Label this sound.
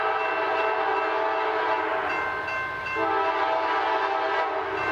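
train horn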